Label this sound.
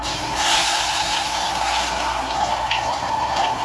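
frying pan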